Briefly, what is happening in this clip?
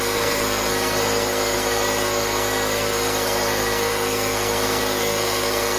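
Steady machine hum made of several fixed tones, unchanging in level or pitch.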